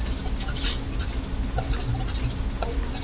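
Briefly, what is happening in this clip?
Palms rubbing together briskly: soft, irregular scratchy swishes of skin on skin, over a low steady hum.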